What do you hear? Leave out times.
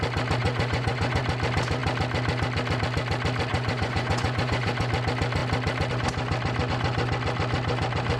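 Single-cylinder stationary engine running steadily with even exhaust beats, driving a grindstone through a flat belt.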